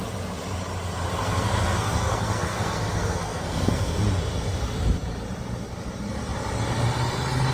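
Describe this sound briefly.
Fire engine's diesel engine running as the truck pulls away and drives off down the road.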